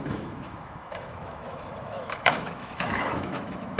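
Skateboard wheels rolling over asphalt, then a sharp crack of the board popping onto the ledge about halfway through, a scraping boardslide along the ledge and a clack as the board lands near the end.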